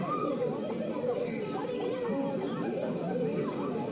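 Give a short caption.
Many voices chattering at once in a steady babble, with no single voice standing out.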